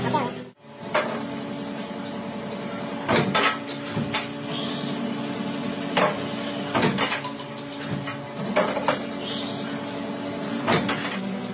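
A machine humming steadily, with sharp metallic knocks and clanks about every second or two.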